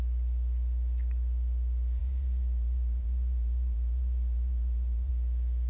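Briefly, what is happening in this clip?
Steady low electrical hum with a stack of even overtones, mains hum on the recording.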